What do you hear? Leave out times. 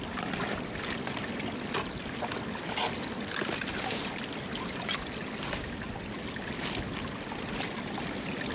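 Steel digging bar jabbed again and again into the mud and packed sticks of a beaver dam to dig out a hole, giving irregular sharp knocks and cracks. Water trickles and sloshes underneath.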